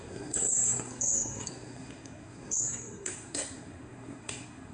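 Three short, high-pitched chirps in the first three seconds, followed by a few light clicks.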